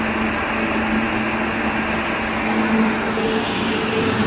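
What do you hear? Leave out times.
Large cooling blower of a chassis dyno running.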